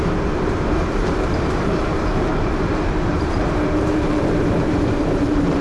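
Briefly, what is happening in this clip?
Inside a Crystal Mover rubber-tyred automated light-rail car running along the guideway.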